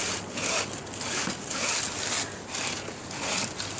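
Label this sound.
bow saw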